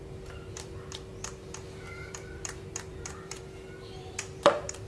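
Thick blended egg-and-spice paste being poured from a plastic blender jar into a plastic bowl of crushed tofu, with a run of light clicks and taps from the jar and ladle. There is one louder knock near the end.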